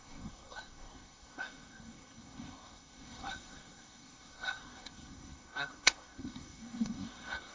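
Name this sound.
goose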